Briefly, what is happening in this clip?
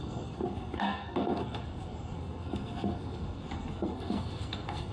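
Irregular clicks and knocks of the headlight's xenon ballast being worked loose by hand from the plastic headlight housing.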